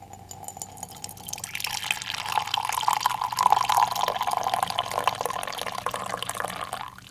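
Liquid pouring in a steady stream into a ceramic mug, its pitch rising slowly as the mug fills; the pour fades and stops just before the end.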